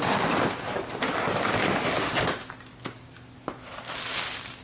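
Wood shavings being handled and poured from a scoop onto a concrete floor: rustling for the first couple of seconds, two light clicks, then a hissing pour about four seconds in.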